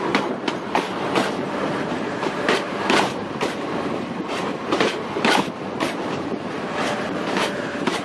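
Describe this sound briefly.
SNCF AGC bi-mode railcar (B 81500 series) passing close by, its wheels knocking rapidly over rail joints.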